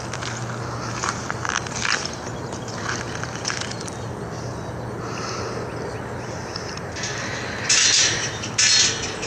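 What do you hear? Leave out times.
Thoroughbred horse's hooves clopping and shuffling on gravel at the mouth of a horse trailer.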